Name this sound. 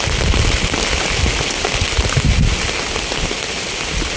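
rain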